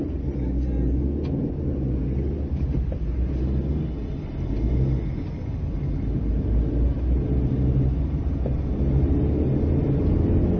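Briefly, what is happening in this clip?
Car engine and road noise heard from inside a moving car's cabin.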